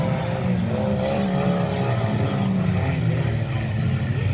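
Several banger racing cars' engines running and revving at once, a loud, steady rumble with engine notes rising and falling.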